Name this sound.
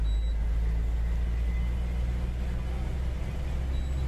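vehicle horn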